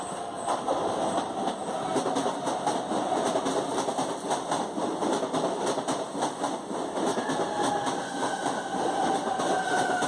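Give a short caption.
CPTM Série 9000 Alstom electric multiple unit pulling into the station and running past close by, its wheels clicking over the rail joints.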